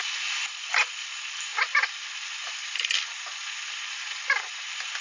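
A pot of shabu-shabu broth simmering on a burner with a steady hiss. A few short clicks and pops come through it, about one a second.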